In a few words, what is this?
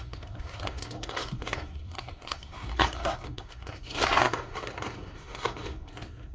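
foil wrapper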